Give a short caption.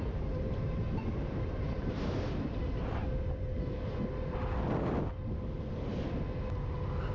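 Zooz 750 electric bike ridden at full throttle: a steady electric-motor whine over loud wind and road rumble, with a few brief louder rushes.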